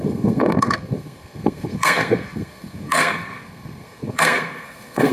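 Ball-peen hammer striking a snap-setting tool four times, about a second apart, driving a snap fastener together on a plywood board, each blow sharp with a short ring. Lighter knocks and handling come just before.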